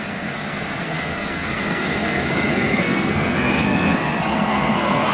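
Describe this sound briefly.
Twin-engine jet airliner's turbofans at takeoff power as it rolls and lifts off.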